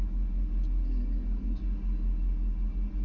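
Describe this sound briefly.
Steady low rumble inside the cab of a 1975 GMC K15 pickup on the move: its swapped-in 5.3 L LS V8 and road noise, with a few faint clicks.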